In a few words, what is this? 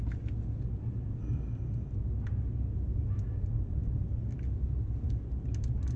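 cable tie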